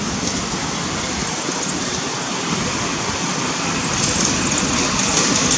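Steady low rumbling noise, with light crackles coming in during the last couple of seconds.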